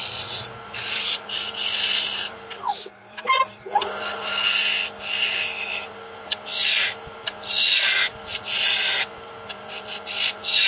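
Steel scraper cutting a spinning sycamore blank on a wood lathe: irregular scraping strokes, some short and some longer, that start and stop as the tool is worked across the wood, over a steady low hum. A sharp click about three seconds in.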